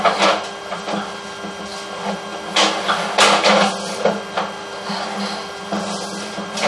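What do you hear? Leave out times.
Sewer inspection camera push cable being fed down the pipe.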